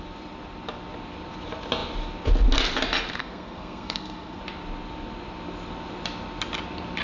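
Plastic clicks and knocks of a camera hand grip and its mount being handled and fitted, with a louder knock and rustle about two seconds in and a run of small clicks near the end.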